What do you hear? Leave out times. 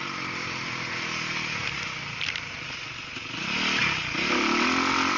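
Dirt bike engine heard close up from the bike as it is ridden around a motocross track. The engine note rises and falls repeatedly with throttle and gear changes.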